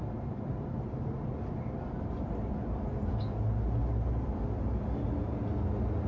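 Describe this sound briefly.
Interior running noise of an MTR Metro-Cammell M-Train electric multiple unit under way: a steady rumble and rush from the car.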